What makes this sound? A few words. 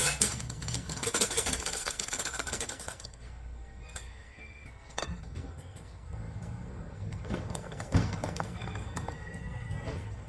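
whisk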